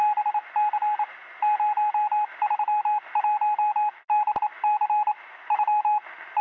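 Morse code beeping over radio static: a single high beep keyed on and off in short and long pulses, with one sharp click about four seconds in.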